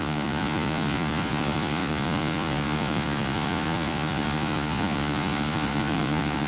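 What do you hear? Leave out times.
Band sawmill running steadily, its blade sawing lengthwise through a teak log.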